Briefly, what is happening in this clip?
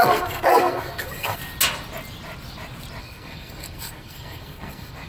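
Bully kutta (Kohati gultair) dog barking in three runs of short, sharp barks.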